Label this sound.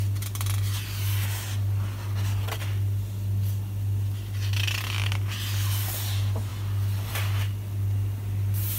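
paper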